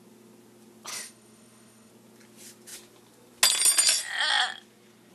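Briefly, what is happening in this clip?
Coughing and gagging on a mouthful of dry cinnamon powder in the cinnamon challenge.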